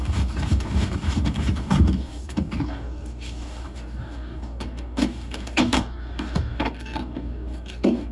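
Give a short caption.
Irregular clicks, knocks and rubbing from working on a boat's live well plumbing: a screwdriver loosening hose clamps and rubber hoses being pulled and shifted around a T fitting.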